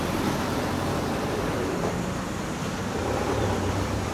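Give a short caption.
Steady background rumble with a low hum and a few faint clicks.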